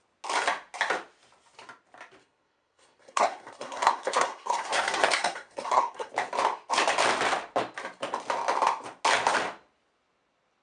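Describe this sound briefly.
Teal plastic sport-stacking cups being rapidly stacked up and knocked down on a mat in a speed-stacking cycle, a quick run of light plastic clatters and taps. The clatter comes in three long stretches.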